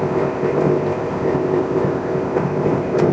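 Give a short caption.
Volvo Olympian double-decker bus heard from a seat inside: its diesel engine and driveline run at road speed with a steady drone, a thin whine and tyre noise.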